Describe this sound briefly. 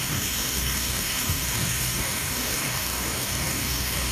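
Wind blowing across the microphone.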